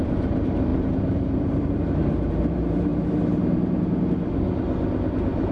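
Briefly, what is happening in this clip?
Setra S415NF city bus heard from inside the passenger cabin while driving: a steady engine and road rumble whose pitch drifts up and down.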